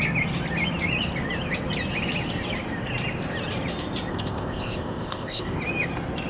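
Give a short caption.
Small songbirds chirping and twittering in quick, varied notes, with scattered light clicks.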